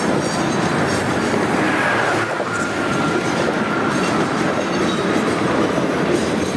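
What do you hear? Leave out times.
Freight cars of a Norfolk Southern train rolling steadily past, steel wheels clicking over the rail joints. A faint high wheel squeal comes and goes, falling slightly in pitch.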